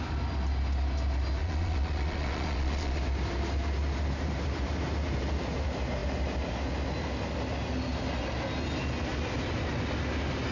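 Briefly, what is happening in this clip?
Norfolk Southern intermodal freight train led by an EMD SD60M diesel locomotive with a 16-cylinder 710 engine: the locomotive's heavy low engine rumble as it comes up and passes close by, easing into the steady rumble and rattle of trailer and container cars rolling past on the rails.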